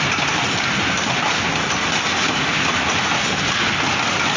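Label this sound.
freight train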